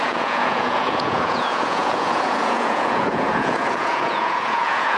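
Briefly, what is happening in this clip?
Steady high-pitched squeal of freight-car wheels on the rails, wavering a little in pitch, over a continuous rush of rolling noise.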